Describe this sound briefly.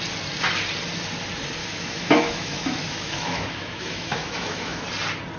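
Kitchen tap running into a sink while a stainless steel pot is rinsed, with a few knocks of the pot against the sink.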